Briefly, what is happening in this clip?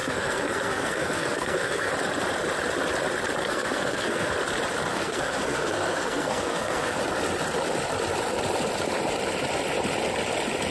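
Water gushing from a wide pipe outlet and splashing into a pool: a steady rush of water.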